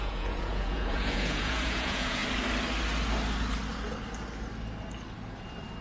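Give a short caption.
A van drives past close by on wet paving: its engine runs and its tyres hiss on the wet surface.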